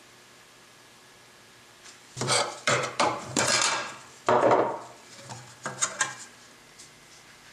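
Metal lid of a can of shellac being pried loose and lifted off: a run of sharp metallic clicks, snaps and scrapes, with two loudest snaps near the middle and a few smaller clicks after.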